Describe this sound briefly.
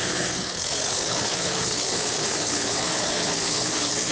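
Gas string trimmer engine running hard while trimming grass, its pitch rising and falling as the throttle is worked.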